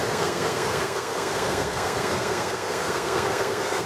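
Floodwater pouring from open spillway gates and rushing down a dam's concrete spillway chute during a flood release: a loud, steady rush of water.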